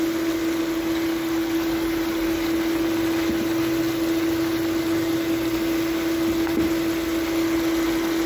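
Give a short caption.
Sunhouse induction cooktop running with a steady hum, over a faint sizzle of beef and onions stir-frying in a pan.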